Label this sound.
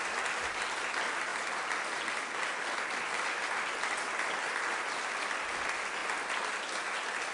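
audience applause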